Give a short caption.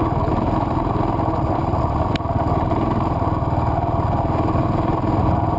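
A KTM adventure motorcycle's engine running steadily under way on a dirt trail, picked up close by a camera mounted on the bike.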